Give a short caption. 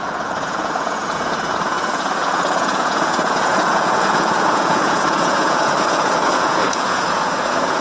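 Low-flying US military attack helicopter passing close over a car, heard from inside the car's cabin.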